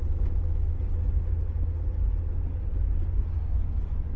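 Volkswagen Kombi van driving along at a steady speed: a constant low engine and road drone.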